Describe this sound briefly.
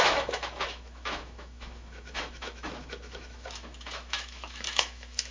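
Scattered handling sounds of measuring and marking wood with a tape measure and pencil: irregular clicks, taps and rubs.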